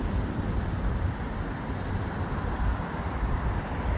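Steady outdoor background noise: a low, uneven rumble under a constant hiss, with no distinct events.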